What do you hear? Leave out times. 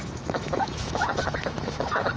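Ducks dabbling their bills at the water's surface in a galvanized stock tank.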